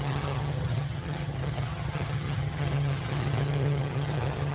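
Demolition derby pickup trucks' V8 engines running loud and steady, revving as the trucks push and ram each other in the arena.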